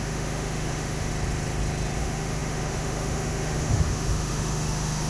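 Agricultural spraying drone's rotors humming steadily in flight, an even pitched drone over a hiss. A few louder low bumps come about three and a half seconds in.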